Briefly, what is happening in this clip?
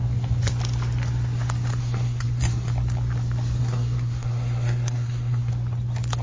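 Rabbits biting and chewing crunchy raw cabbage.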